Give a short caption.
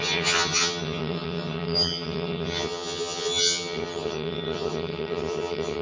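A bagging baler's motor running with a steady hum while the compressed bale is pushed out into a plastic bag.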